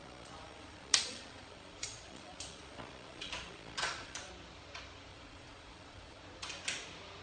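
Sharp metallic clicks and clinks at irregular intervals, the loudest about a second in, as a T-handle wrench is turned in bolts on top of an automatic transaxle case. A steady low hum runs underneath.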